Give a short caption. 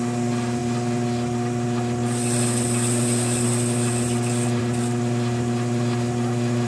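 Electric potter's wheel motor running at a steady speed, a constant even hum.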